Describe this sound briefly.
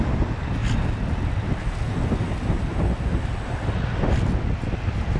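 City road traffic noise mixed with steady wind rumble on the microphone of a moving bicycle, with a few short sharp knocks.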